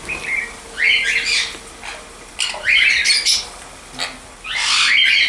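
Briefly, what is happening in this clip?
Sun conures screeching.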